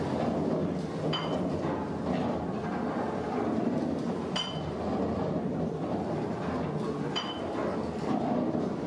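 Heavy iron gear wheels of a bone and flint grinding mill turning under power, a steady rumbling clatter of meshing teeth and shafting, with a sharp ringing metallic clink about every three seconds.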